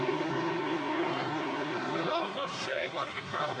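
Arena goal horn sounding one steady, many-toned blast that signals a home-team goal, cutting off a little over halfway through. A voice follows.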